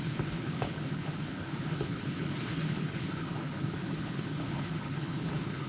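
Sour cream sauce sizzling in a nonstick frying pan while a coil whisk stirs it into the browned butter and pan juices, with a few light clicks of the whisk against the pan. A steady low hum runs underneath.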